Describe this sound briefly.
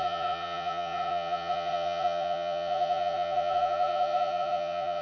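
Federal Signal Thunderbolt 1000T outdoor warning siren sounding a loud, steady tone at an even volume: its rotator is broken, so the horn stays fixed and does not sweep.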